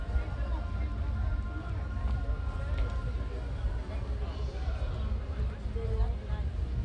Washington Park, S Dr Martin Luther King Jr Dr, Chicago, IL, USA - African Fest 1
Recorded on Zoom H2 with in ear binaural mics
This is recording took place at the African Festival of the Arts on Labor Day Weekend 2012
3 September 2012